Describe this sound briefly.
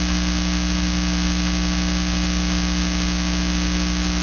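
Steady, low-level electrical mains hum with faint hiss, unchanging throughout. The aircraft itself is not heard.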